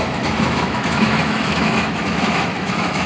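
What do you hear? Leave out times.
Tank cars of a freight oil train rolling past, a steady rumble of steel wheels running on the rails.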